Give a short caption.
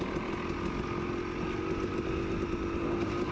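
Yamaha WR450F dirt bike's single-cylinder four-stroke engine running under a trail rider, its revs rising and falling continually.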